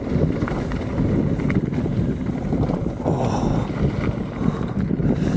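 Wind buffeting the microphone of a helmet-mounted camera as a mountain bike rolls down a dirt trail: a steady low rumble with a few small clicks and rattles from the bike.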